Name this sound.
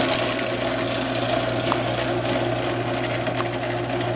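garage door opener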